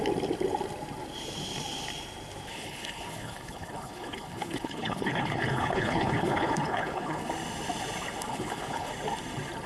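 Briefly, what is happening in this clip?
A scuba diver breathing through a regulator, recorded underwater.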